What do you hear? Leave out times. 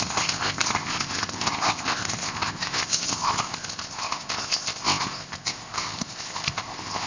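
A horse's hooves and bare human feet crunching and clicking on loose river-bed gravel and stones as the horse is led along at a walk, in an uneven stream of crunches.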